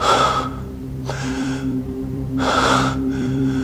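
A man breathing, three audible breaths about a second apart, over a faint steady low drone from the film's score.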